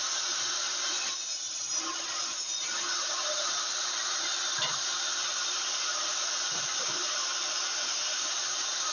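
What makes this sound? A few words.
table saw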